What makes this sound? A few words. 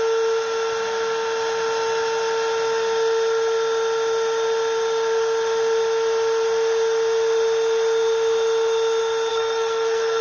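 milling spindle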